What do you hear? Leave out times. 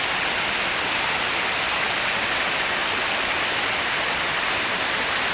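Water rushing down a cascade of small waterfalls over mossy rock steps, a steady full rush.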